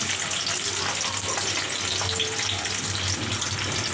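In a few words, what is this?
frying onions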